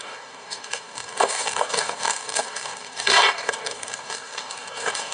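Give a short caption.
Shrink-wrapped cardboard trading-card box being handled and tipped on a wooden tabletop: soft crinkles of the plastic wrap and small taps.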